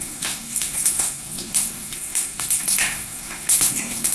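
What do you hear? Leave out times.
Mustard seeds popping and spluttering in hot oil.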